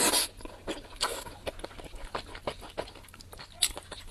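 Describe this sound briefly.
Close-miked eating of spicy glass-noodle soup: four loud noodle slurps.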